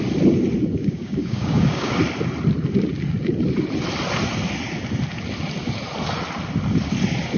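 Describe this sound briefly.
Sea waves washing and splashing at the water's edge, rising and falling unevenly, with wind buffeting the microphone.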